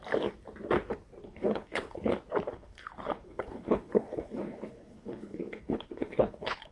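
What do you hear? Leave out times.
Close-miked biting and chewing of roasted eggplant.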